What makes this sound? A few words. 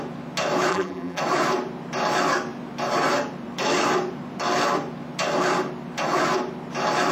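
file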